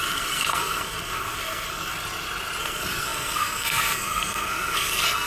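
Small electric motor and gearbox of a 1/12-scale RC Willys Jeep whining steadily as it tows a brick-loaded trailer, with one sharp click a little under half a second in.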